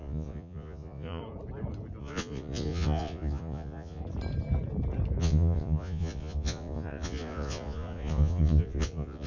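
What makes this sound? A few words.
rifle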